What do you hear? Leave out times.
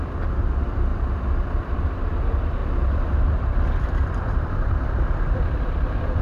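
Steady low rumble of an idling truck diesel engine, with a few faint clicks over it.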